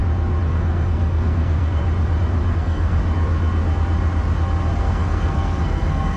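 Metrolink diesel locomotive running beside the platform, its engine giving a steady low drone. A short burst of hiss comes near the end.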